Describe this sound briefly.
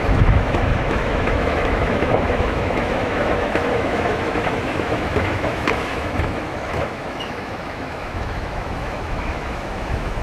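Outdoor city ambience: a continuous, uneven low rumble typical of wind on the microphone and road traffic.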